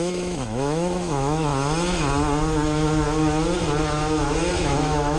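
Enduro dirt bike engine revving hard under load as it climbs a steep slope. Its pitch dips and rises again and again as the throttle is worked, with a deep drop about half a second in.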